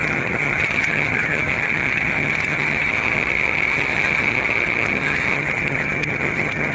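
Hurricane-force wind blowing across the microphone: a loud, steady rush of noise with a hissing edge and no let-up.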